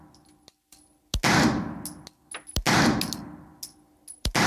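Stoeger STR-9S Combat 9mm pistol fired three times, about a second and a half apart. Each shot is followed by a long echo in the enclosed indoor range.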